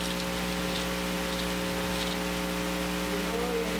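Steady electrical hum with several even overtones from the church sound system, with a few faint soft ticks over it.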